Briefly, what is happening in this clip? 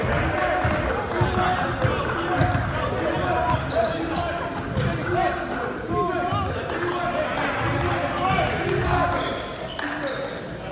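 Crowd noise in a gym during a basketball game: many voices talking and calling out at once, with the ball bouncing on the hardwood court.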